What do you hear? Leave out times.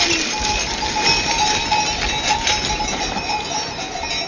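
Many livestock bells on a flock clinking and ringing without pause.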